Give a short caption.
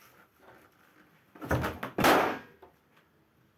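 Large red latex balloon stomped on with a bare foot.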